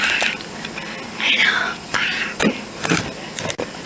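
A girl whispering in breathy, unclear sounds, with one sharp click a little past halfway, the loudest sound, and a few fainter clicks after it.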